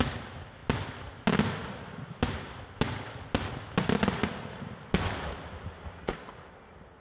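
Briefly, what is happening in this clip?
Daytime aerial fireworks: shells bursting with sharp, loud bangs, each trailing off in a rolling echo. They come irregularly, singly and in quick clusters, with a few short lulls between volleys.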